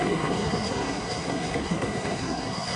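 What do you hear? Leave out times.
A 12-car Southern class 377 Electrostar electric train accelerating away from the platform. Its electric traction whine rises steadily in pitch over the rumble of the wheels on the rails, and the sound grows louder as the coaches pass.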